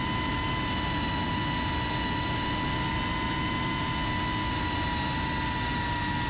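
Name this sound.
drone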